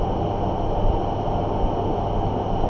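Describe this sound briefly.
Steady low rumble of room background noise with a faint high whine held throughout; nothing starts or stops.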